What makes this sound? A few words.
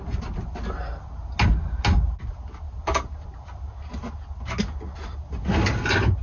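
swivel seat base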